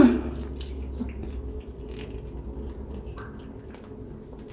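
Cat licking and chewing a lickable paste treat straight from a squeezed tube: faint wet smacking and small clicks. A short vocal sound falling in pitch right at the start is the loudest part.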